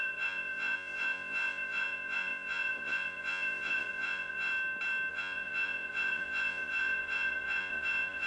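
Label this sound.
crossing bell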